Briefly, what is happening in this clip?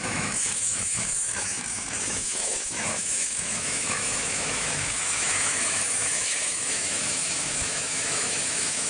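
Pressure washer lance spraying a tractor's rear wheel and tyre: a steady, loud hiss of high-pressure water striking rubber and steel.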